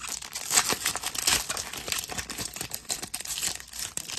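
Trading-card pack wrappers crinkling and crackling as they are handled and torn open, a dense run of irregular crackles.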